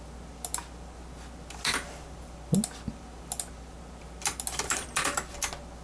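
Computer keyboard keystrokes, some single and scattered, then a quick run of several presses about four and a half to six seconds in, as modelling shortcuts are entered.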